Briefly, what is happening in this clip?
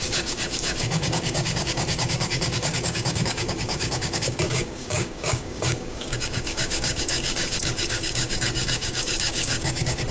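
Nail file rubbing back and forth over gel nail tip extensions, filing them into shape.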